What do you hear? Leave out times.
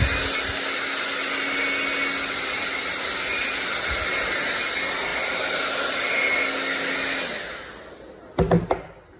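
Handheld hair dryer running steadily, a constant rush of air over a low motor hum.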